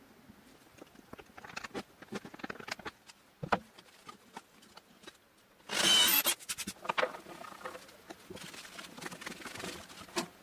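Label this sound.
wood lathe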